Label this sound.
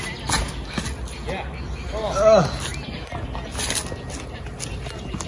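voice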